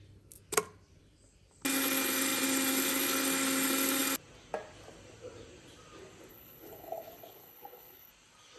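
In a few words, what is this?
blender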